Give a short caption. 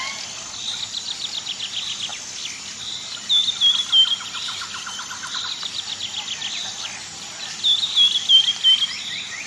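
Songbirds singing and calling.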